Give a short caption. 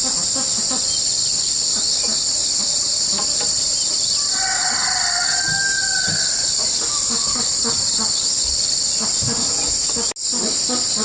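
Steady, dense high-pitched chorus of insects chirring.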